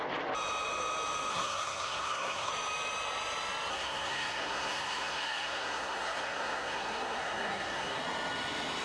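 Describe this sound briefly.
Small jet trainer's jet engine heard in flight overhead: a loud, steady rush with a high whine that wavers slowly up and down in pitch.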